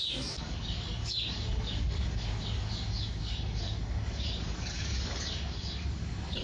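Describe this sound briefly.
Small birds chirping in short, high, repeated notes, over a faint low rumble.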